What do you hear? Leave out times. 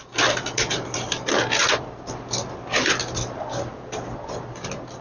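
Handling noise.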